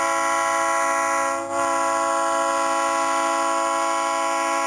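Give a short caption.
Diesel locomotives rumbling alongside, mixed with wind and road noise from a moving car.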